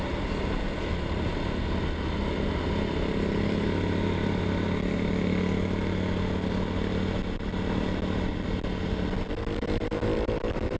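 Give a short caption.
Honda TMX 125 single-cylinder four-stroke engine running at cruising speed, heard through steady wind rush on the microphone. The engine note holds steady.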